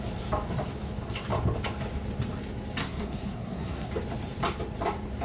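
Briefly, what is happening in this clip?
Washing up at a kitchen sink: dishes and utensils give irregular clinks and knocks.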